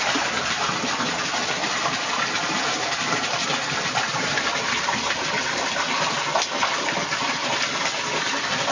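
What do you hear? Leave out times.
A steady stream of water gushing into a large stainless steel basin already full of water, splashing and churning without a break.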